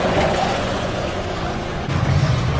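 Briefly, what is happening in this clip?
Street traffic noise.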